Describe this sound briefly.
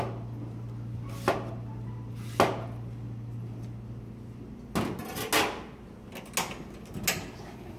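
Chef's knife slicing an apple into rings on a plastic cutting board.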